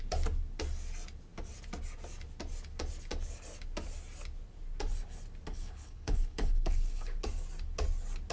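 Irregular light clicks and taps of a pen stylus on a drawing tablet as letters are drawn stroke by stroke, over a low rumble.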